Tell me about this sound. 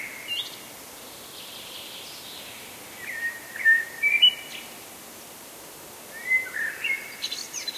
birds singing in a silent forest